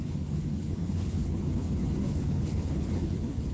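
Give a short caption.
Steady low rumble of a moving passenger train heard from inside the carriage: the wheels running on the rails and the coach's running noise.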